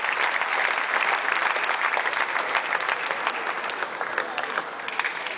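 Table tennis arena crowd applauding a point just won, dense clapping with some voices mixed in. The applause slowly dies down toward the end.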